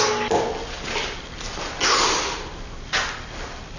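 Breaths of air pushed out through the mouth as vapor O rings are blown: a puff about half a second in, a longer breath fading away from about two seconds in, and a short puff about three seconds in.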